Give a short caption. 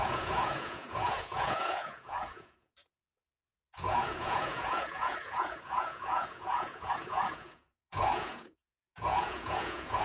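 Merritt sewing machine driven by an add-on electric motor, running in several bursts with pauses between.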